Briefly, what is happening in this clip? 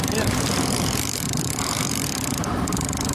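Small boat motor running steadily under wind and water noise while a fishing reel is wound in.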